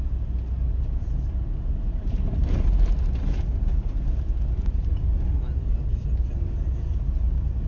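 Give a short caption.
Vehicle driving along an unpaved dirt road: a steady low rumble of engine and tyres.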